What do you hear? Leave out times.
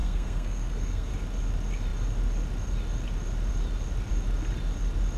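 Steady outdoor background of low rumble and hiss, with a continuous high insect drone and a few faint short chirps.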